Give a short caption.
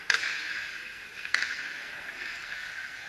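Distant ice hockey play echoing around an indoor rink.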